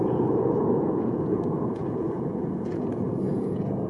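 Distant jet noise from a pair of Eurofighter Typhoon fighters, each with twin EJ200 turbofans, flying overhead: a steady rumble that slowly fades.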